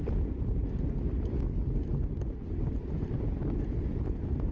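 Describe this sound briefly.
Wind buffeting the microphone of a camera riding on a moving bicycle: a steady, loud low rumble.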